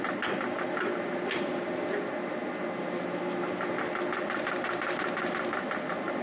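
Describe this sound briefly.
A wrench working a nut on a rusty bolt clamped in a bench vise.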